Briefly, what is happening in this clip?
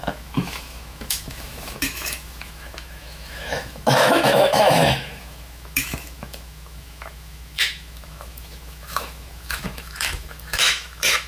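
Close-mic eating sounds: chewing of romaine salad.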